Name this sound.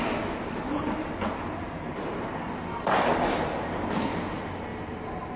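tennis paddle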